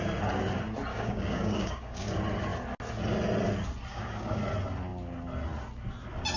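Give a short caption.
Two dogs growling steadily in play as they tug against each other over a toy, a continuous low rumble.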